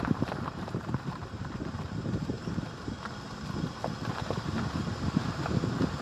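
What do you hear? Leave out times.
Wind buffeting the microphone of a vehicle moving along a gravel dirt road, a gusty rumble that swells and drops unevenly, with the vehicle's running noise underneath.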